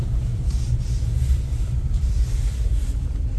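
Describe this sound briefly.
Steady low rumble of road and engine noise inside a moving vehicle's cabin.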